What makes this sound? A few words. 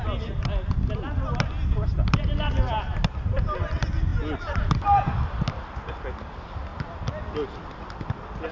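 football kick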